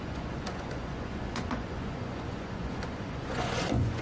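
Handling of a plastic doll and its small plastic hair bow: two quick light clicks about one and a half seconds in, then a brief rustle and a louder knock near the end.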